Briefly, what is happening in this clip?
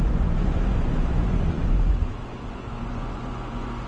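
Carrier Sentry 5-ton central air conditioner's outdoor condensing unit running, its ECM condenser fan blowing air out through the top grille over a steady low hum.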